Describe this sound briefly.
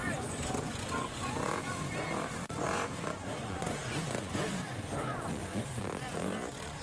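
Motorcycle and ATV engines running at low revs, with many people's voices talking and calling out over them.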